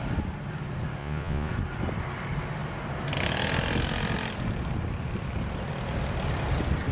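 Low rumble of Metra diesel commuter trains on the tracks: one train pulling away as another approaches on the adjacent track. A brief hiss cuts in about three seconds in and lasts about a second.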